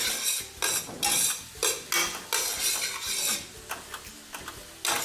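A spatula scraping and stirring in a stainless steel sauté pan, tossing sliced bell peppers and onions with garlic and ginger as they fry, in a run of repeated strokes.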